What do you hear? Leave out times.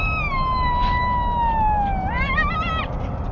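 Coyote howls: a series of long, drawn-out calls, each sliding down in pitch, some ending in a short wavering rise.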